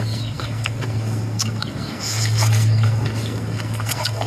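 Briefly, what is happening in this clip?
Chickens clucking and small birds chirping.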